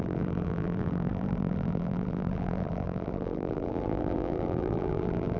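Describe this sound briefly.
Ducati Hyper 939's L-twin engine under way, picked up from the rider's trouser pocket over a steady wind rush.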